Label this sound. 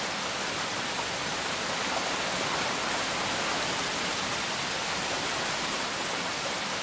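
rain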